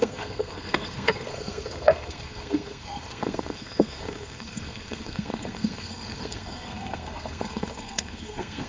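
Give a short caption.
Ingredients being stirred by hand in a mixing bowl.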